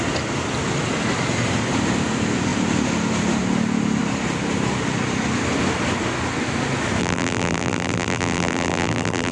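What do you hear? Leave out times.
KRL Commuter Line JR 205 series electric trains running over a railway viaduct: a steady loud noise of wheels on rail and running gear, with a low hum, mixed with road traffic below.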